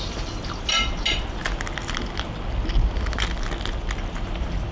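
Crisp fried kutab (stuffed flatbread) being torn and crunched by hand, a string of sharp crackles, the two loudest about a second in.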